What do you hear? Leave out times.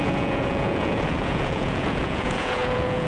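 Sportbike engine pulling at highway speed.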